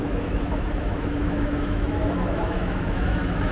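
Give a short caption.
Escalator running: a steady low mechanical rumble with a constant hum.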